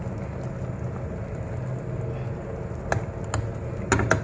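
Fish simmering gently in sauce in a frying pan, a low steady hiss, with about four sharp clicks of a metal spoon against the pan in the last second and a half.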